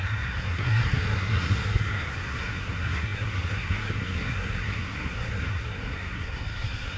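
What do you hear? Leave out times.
Wind rushing over a camera microphone in paraglider flight.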